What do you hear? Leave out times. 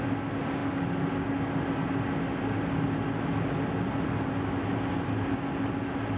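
Spindle of a hand-built CNC router running steadily as its bit cuts through a foam block. A constant hum with one strong tone over an even hiss, without letup.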